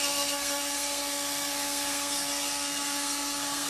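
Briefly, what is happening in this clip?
CNC router spindle running at a steady high pitch while its profile bit mills a raised-panel edge into a wooden panel.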